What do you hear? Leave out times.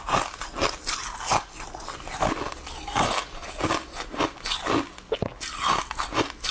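Sweet ice cubes bitten and crunched between the teeth, a dense run of crisp cracks with chewing in between.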